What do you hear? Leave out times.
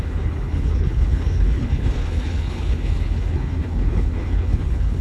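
Steady low road and engine rumble of a moving car, heard from inside the cabin, with two brief swells of hiss as traffic goes by.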